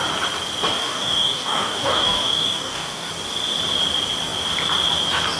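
Crickets trilling steadily on one high pitch, faint, with a few soft scuffs of movement.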